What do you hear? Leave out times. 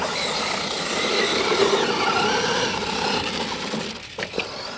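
Radio-controlled monster truck's motor whining up and down in pitch as it is throttled, with tyres scrabbling on dirt. Several sharp thumps from jump landings and impacts are spread through.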